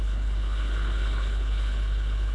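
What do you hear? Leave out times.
Viper 150 motorcycle's single-cylinder four-stroke engine running at road speed while riding, with wind on the microphone, a steady low rumble that barely changes in level.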